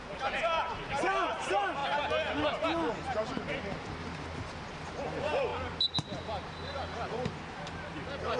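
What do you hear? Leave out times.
Football players shouting and calling to one another on an outdoor pitch during play.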